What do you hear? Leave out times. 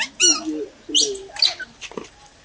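A bird chirping a rapid series of short, high, sweeping calls in two bursts, with a brief pause between them.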